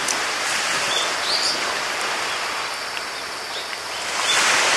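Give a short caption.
Seaside ambience.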